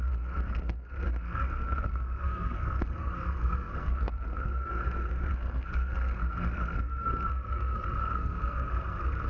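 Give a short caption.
Off-road vehicle driving along a dirt track: its engine and running gear make a steady high whine that wavers slightly in pitch over heavy low rumble from wind and vibration on the vehicle-mounted camera.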